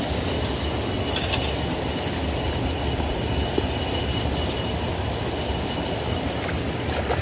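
A hooked trout splashing and thrashing at the surface near the end as it is brought to the landing net. Under it runs a steady low rumble and a faint steady high whine.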